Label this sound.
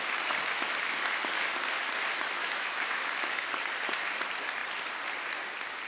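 applause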